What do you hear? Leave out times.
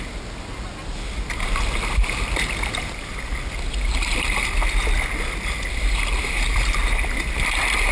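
Water lapping and paddle sounds around a sea kayak.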